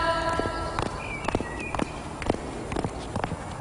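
Footsteps on a hard corridor floor at a steady walking pace, about two steps a second. At the start, the long held note of a man's shouted call dies away.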